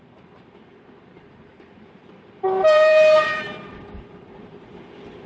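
A locomotive whistle gives one short blast of about a second, a brief lower note jumping to a higher, brighter one. A steady low hum follows.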